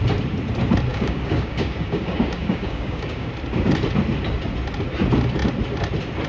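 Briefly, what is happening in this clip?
A diesel railcar on the unelectrified JR Tsuyama Line running at speed, heard from inside the carriage: a steady low rumble of engine and running gear, with the wheels clicking irregularly over rail joints.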